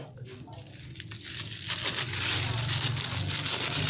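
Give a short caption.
Thin plastic bag crinkling in the hands as bait dough is squeezed and kneaded inside it, after a few scattered scrapes and clicks.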